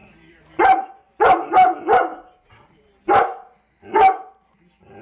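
A dog barking seven times at a snowman decoration: one bark, then three in quick succession, then three more spaced about a second apart.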